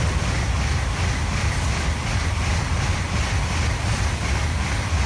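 Tokaido Shinkansen N700-series bullet train passing close by at speed: a loud rush of wheel and wind noise with a regular pulse about three or four times a second as the cars go by. It drops away quickly near the end as the last car passes.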